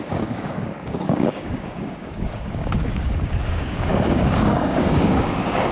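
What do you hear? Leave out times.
Snowboard sliding down a groomed snow slope, the base and edges scraping and hissing over the snow, with wind buffeting the microphone.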